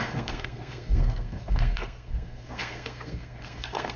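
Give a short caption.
Irregular light clicks and rattles of kittens pawing and nosing at a plastic treat puzzle feeder, its pegs, cups and loose treats knocking about.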